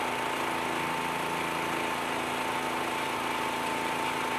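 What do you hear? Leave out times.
Steady machine running at constant speed.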